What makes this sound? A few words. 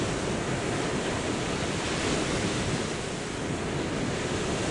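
ocean waves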